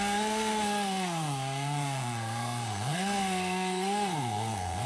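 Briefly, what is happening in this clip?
Chainsaw cutting into the trunk of a standing dead red maple at full throttle, its pitch dipping again and again as the chain loads up in the wood.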